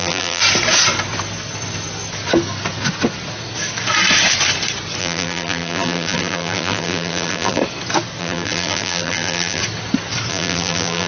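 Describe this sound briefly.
Scattered knocks and clicks of hollow bamboo sections being picked up, handled and set down on a split-bamboo platform.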